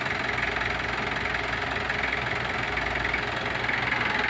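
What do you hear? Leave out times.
Freshly overhauled Kia JT 3.0 four-cylinder diesel engine, with a new cylinder head, running steadily just after a cold start.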